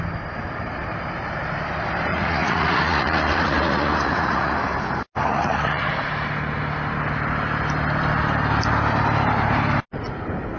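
Road traffic: a truck passing, its engine drone and tyre noise swelling to a peak about three seconds in. After a brief drop-out about halfway, the steady low drone of another approaching truck grows louder, then cuts off abruptly near the end.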